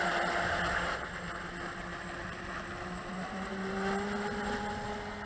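Volantex Vector 70 RC racing boat running across the water, its 1800 kV brushless motor giving a steady hum over the hiss of spray. The spray hiss dies down about a second in, and the motor's pitch rises a little past the middle.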